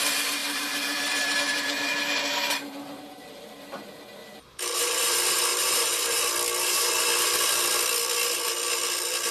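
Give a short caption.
Band saw running and cutting through a metal tube.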